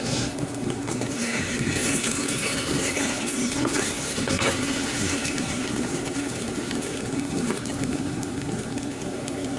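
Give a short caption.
Beaten eggs sizzling in a hot, oiled cast-iron skillet as a wooden spatula stirs and scrapes them.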